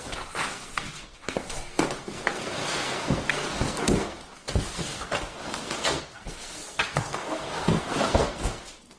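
A large cardboard box with plastic-wrapped contents being shoved and dragged across the floor: cardboard scraping and rustling, broken by repeated knocks and thumps.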